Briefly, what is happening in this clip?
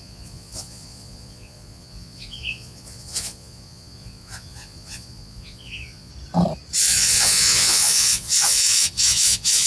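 Dry palm fronds and nest grass rustling and crackling in two loud spells as an adult coucal moves about its nest feeding the chicks, with a few faint chirps in the quieter stretch between.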